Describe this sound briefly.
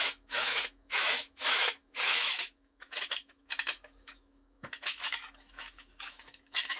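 3D-printed plastic crossbow parts being handled and fitted together by hand.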